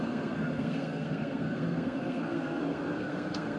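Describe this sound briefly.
Outdoor propane burner under a large stockpot, its flame burning with a steady, even roar as it heats the seasoned water of a seafood boil back up to a boil.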